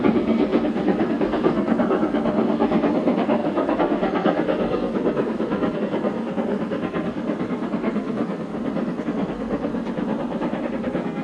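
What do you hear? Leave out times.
Express train hauled by the four-cylinder King-class steam locomotive 6024 King Edward I running away at speed, its steam exhaust and the carriage wheels clattering over rail joints gradually growing fainter as it recedes.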